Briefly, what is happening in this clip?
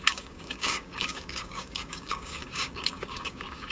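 Close-up eating of KFC Extra Crispy fried chicken: chewing with many small sharp crunches of the crispy breading.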